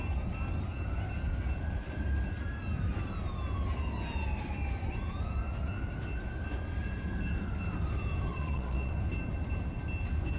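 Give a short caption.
Loaded freight boxcars rolling past at close range: a steady low rumble of steel wheels on rail.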